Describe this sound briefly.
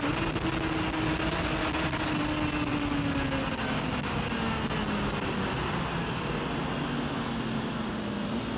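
Suzuki RG500 Gamma's two-stroke square-four engine heard on board, revving up and down through the gears.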